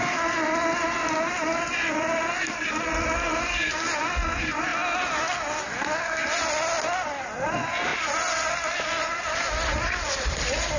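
LandXcape LX790 robotic lawn mower's brushless motors whining as it works through tall weeds, the pitch wavering up and down. Two sharp ticks about four and six and a half seconds in, and a low rumble near the end.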